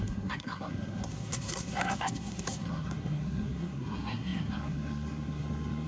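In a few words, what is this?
van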